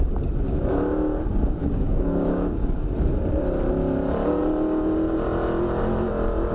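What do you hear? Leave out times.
Off-road race car's engine at high revs, heard from inside the cockpit. Its pitch repeatedly climbs and drops as it accelerates and shifts, over a constant heavy rumble from the car running over the rough dirt track.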